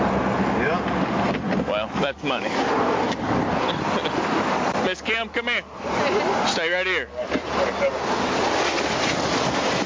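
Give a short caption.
Steady noise of highway traffic passing close by, including tractor-trailers.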